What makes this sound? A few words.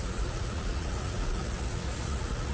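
air tool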